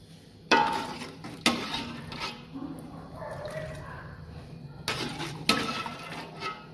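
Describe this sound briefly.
A ladle clanking against the rims of an aluminium cooking pot and pan while stewed duck is ladled out: four sharp, ringing clanks in two pairs.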